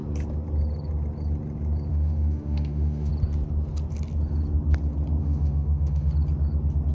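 A large engine idling steadily: a low, pitched drone that takes on a quick, even pulsing in its second half.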